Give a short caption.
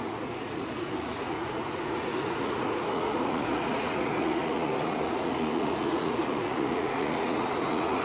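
ATR 72-600 twin turboprop taxiing, its propellers and engines giving a steady droning hum made of several low notes.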